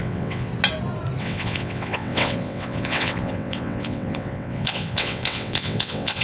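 Metal hammer striking a steel tool held against the cross joint (universal joint) of a Toyota Kijang propeller shaft, to free its snap rings. There is a single sharp click about a second in. Past the middle come six quick, ringing metallic blows, about three a second.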